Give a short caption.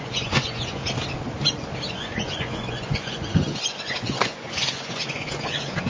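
Small birds chirping steadily, with scattered light knocks and clicks.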